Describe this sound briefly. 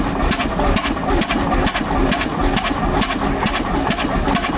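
Kramper vertical single-cylinder stationary engine running steadily with an even, regular beat.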